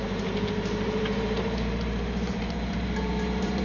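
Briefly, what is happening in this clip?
Sailboat's Yanmar inboard diesel running steadily as the throttle is eased up from about 1500 toward 2000 RPM, its note rising slightly. It is a load test of new fuel hoses fitted to cure fuel starvation from a pinched, clogged fuel line.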